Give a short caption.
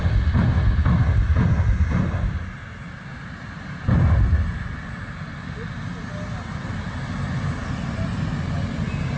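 Drag racing car engines at a drag strip start line.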